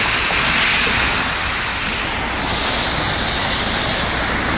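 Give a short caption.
Car driving through standing water on a flooded motorway in heavy rain, heard from inside the cabin: a steady rush of tyre and road noise.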